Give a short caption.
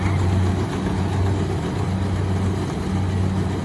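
Kubota DC-70 Plus combine harvester running steadily as it cuts and threshes rice: a constant low diesel engine hum with an even machinery noise over it.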